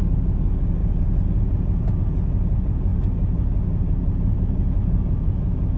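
Steady low rumble of a semi truck's diesel engine.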